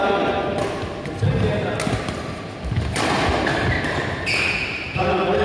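Badminton rally: sharp racket strikes on the shuttlecock about a second apart, with footwork on the court between them.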